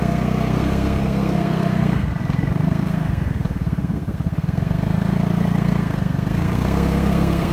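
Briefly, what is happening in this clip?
Small motorcycle engine running steadily while riding over a rough dirt road, its note easing off briefly a couple of times.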